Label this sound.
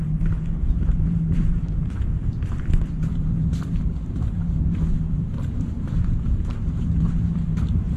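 footsteps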